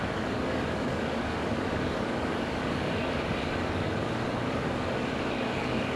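Cessna Citation M2's twin Williams FJ44 turbofan engines running at taxi power: a steady rush with a faint high whine that grows in the second half.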